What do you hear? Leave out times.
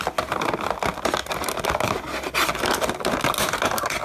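Handling of a Funko Pop cardboard box and its clear plastic insert: scraping, rustling and sharp clicks of cardboard and plastic packaging.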